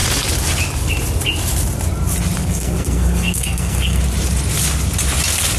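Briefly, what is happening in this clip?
Leafy branches and undergrowth rustling irregularly as a person walks through dense bushes, with a few short bird chirps.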